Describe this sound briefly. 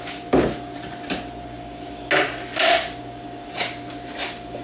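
Knocks and clatters of a plastic bucket being set down on a kitchen counter and its lid taken off.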